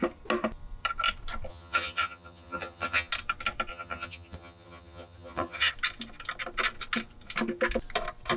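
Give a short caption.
Metal tools and parts clicking and clinking.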